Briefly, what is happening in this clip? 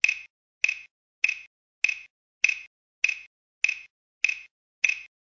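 Metronome clicks from notation-software playback, about 100 beats a minute, twelve on their own.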